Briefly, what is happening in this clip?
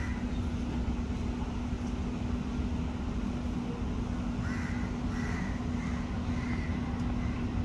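Crows cawing in short calls at irregular intervals, over a steady low hum.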